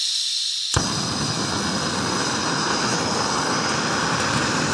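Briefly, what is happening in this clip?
Songbirds singing, many quick chirps, over a light low rumble.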